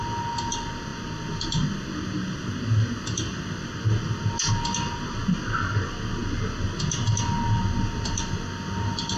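Computer mouse buttons clicking: about a dozen short, faint clicks, several in quick pairs, as right-click menus are opened and options picked.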